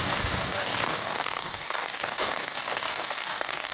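Rain falling on a wet road and a parked car, an even hiss with many small drop ticks. A small hatchback's engine is running low at first and stops about one and a half seconds in.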